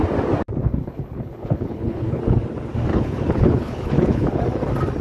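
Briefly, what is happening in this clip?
Wind buffeting the microphone over the rumble of a moving vehicle and road noise.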